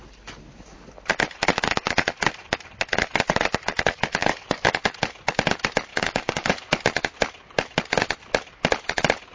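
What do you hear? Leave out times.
Rifle fire from several soldiers.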